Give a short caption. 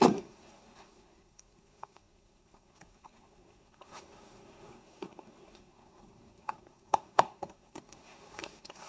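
Scattered light clicks, taps and rustles of a plastic motorcycle trim piece being handled and worked apart by hand, its screws and clips being felt for and undone. The clicks are short and irregular, a dozen or so, with faint handling noise between them.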